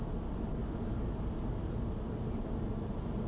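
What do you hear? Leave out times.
Car driving at steady expressway speed through a road tunnel, heard from inside the cabin: a constant low rumble of tyres and engine that does not change.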